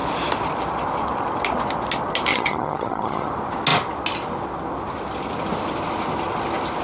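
A single shot from an Air Arms S410 pre-charged pneumatic air rifle about four seconds in, a short sharp crack, followed about a third of a second later by a faint click of the pellet striking the target. Before the shot, a few light clicks of handling.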